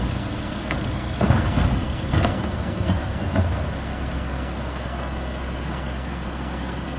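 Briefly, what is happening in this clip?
Mack LE garbage truck's diesel engine running as it creeps forward.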